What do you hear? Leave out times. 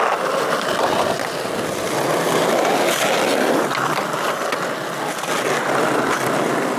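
Skateboard wheels rolling on asphalt with a steady rumble, broken by sharp clacks of the board against the ground. These are tail pops and landings.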